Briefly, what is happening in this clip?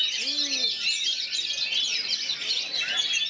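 Several Oriental magpie-robins (kacer) singing at once in a dense, unbroken chorus of rapid chirps, trills and short whistles.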